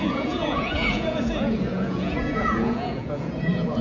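Indistinct chatter of many spectators' voices overlapping in a sports hall, with no single voice standing out.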